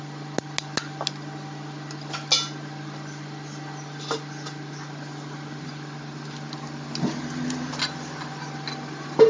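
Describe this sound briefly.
Scattered metal clinks and taps of bolts and gear parts being handled and lifted off the timing-gear plate of a Kubota M9000 diesel engine block.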